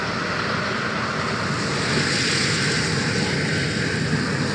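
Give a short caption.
Farm machinery running steadily.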